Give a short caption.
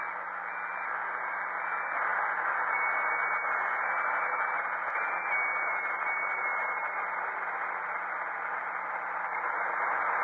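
Steady hiss of band noise from a Kenwood R-1000 shortwave receiver's speaker, tuned to 7.077 MHz in the 40-metre amateur band.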